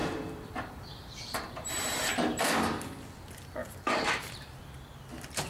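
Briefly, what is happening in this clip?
DeWalt 20V cordless drill driving screws into a gas grill's sheet-metal cart frame.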